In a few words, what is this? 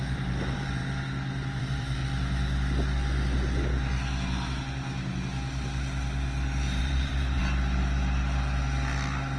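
road roller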